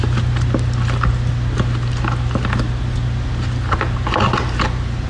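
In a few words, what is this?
spoon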